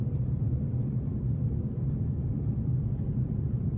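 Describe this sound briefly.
Steady low cabin rumble inside an Airbus A330-900neo airliner in descent: the drone of its Rolls-Royce Trent 7000 engines and the airflow over the fuselage, with a faint steady tone.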